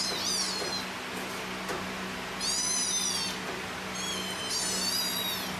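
Kittens mewing: three high-pitched mews, each about a second long, with a steady low hum underneath.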